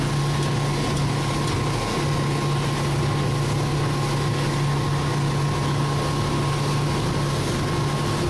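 Honda 225 four-stroke outboard motor running steadily under way at cruising speed, a constant engine hum with the rush of the boat's wake and wind over the microphone.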